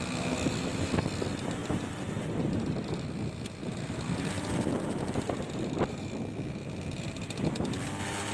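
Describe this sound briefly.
Motorcycle engine running while riding, its pitch rising and falling with the throttle over steady road noise.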